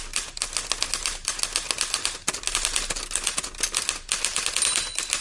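Manual typewriter typing: a rapid, uneven run of sharp keystroke clacks, several a second, with a few brief pauses.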